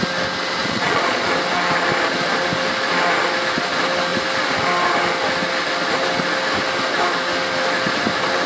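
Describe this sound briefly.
Spindle of a 3040T desktop CNC router running steadily at 10,000 rpm while a 90° engraving bit cuts a vector pattern into an aluminium panel: a steady whine with a scratchy cutting noise that swells and fades several times as the bit moves between strokes.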